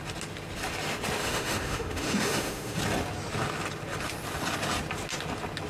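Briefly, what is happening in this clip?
A packet of sweets being handled.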